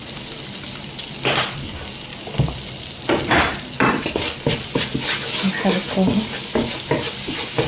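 Chopped herbs and ground spices sizzling in melted butter in a non-stick frying pan, with sharp crackles popping through the steady hiss. In the second half a wooden spoon stirs and scrapes them around the pan.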